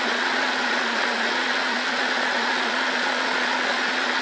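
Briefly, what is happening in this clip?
Steady whir of a running room fan, such as an air conditioner or air purifier, with a constant low hum underneath.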